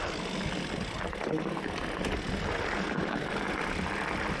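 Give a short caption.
Mountain bike riding down a dirt singletrack.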